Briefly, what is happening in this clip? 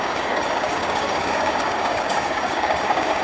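Northern Ireland Railways Class 450 diesel-electric multiple unit running into a platform, its English Electric diesel engine and wheels growing steadily louder as it approaches.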